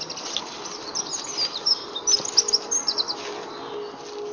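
Small songbirds chirping in quick high bursts, with footsteps rustling through dry fallen leaves.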